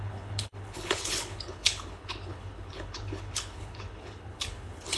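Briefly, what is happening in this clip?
A person chewing crunchy food close to the microphone, a green chili pepper bitten from the chopsticks: irregular crunches and wet mouth clicks throughout, over a steady low hum.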